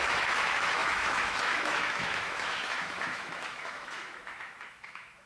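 Applause, many quick hand claps, fading out steadily over about five seconds.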